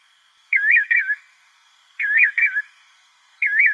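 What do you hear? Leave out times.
A nightjar singing.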